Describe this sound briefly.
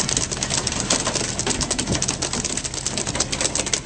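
A fishing boat's engine running with a steady low hum under a dense, rain-like crackle of rapid taps and spray noise.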